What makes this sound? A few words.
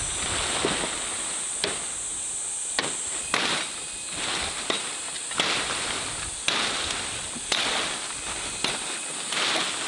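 chopping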